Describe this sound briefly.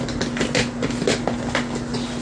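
Plastic Tupperware chopper container, its lid and red top knob giving scattered light clicks and knocks as it is handled and turned, over a steady low hum.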